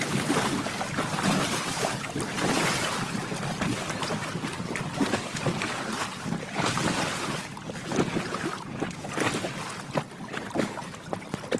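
Wind buffeting the microphone over choppy open water, with short slaps and splashes of waves that come more often in the second half.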